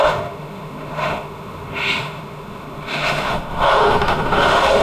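Superb parrots (Barraband's parrots) making soft, raspy chattering sounds. There are three short bursts, then a longer, louder one from about three seconds in to near the end.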